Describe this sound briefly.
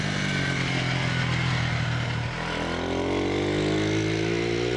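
A 125cc single-cylinder four-stroke motorcycle of the Honda CG125 type rides past.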